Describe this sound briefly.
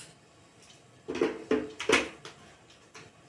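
Clacks of a steel jar being seated and handled on a kitchen mixer grinder.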